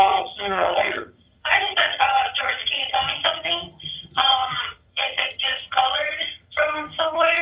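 Speech heard over a telephone line from a recorded call being played back, the voices thin and narrow, with a short pause about half a second in.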